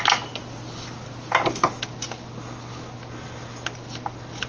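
A few small metallic clinks and taps as the oil drain plug and its sealing washer are handled and threaded back in by hand. The loudest come right at the start and about one and a half seconds in, with fainter ticks near the end.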